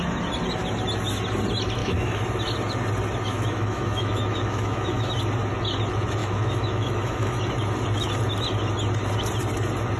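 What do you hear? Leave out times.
Two-week-old meat chicks peeping, short high chirps scattered all through, over a steady low hum.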